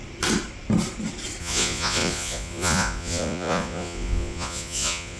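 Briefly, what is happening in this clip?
Trading cards being handled: a few faint slides and clicks.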